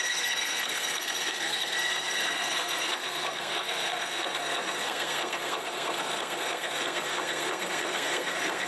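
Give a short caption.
Forrest Model 236 vertical bandsaw cutting at an angle through HDPE double-wall corrugated drainage pipe: a steady high whine from the running saw over a continuous rasping cut. The cutting noise keeps changing as the blade passes alternately through a lot of plastic and very little in the corrugations.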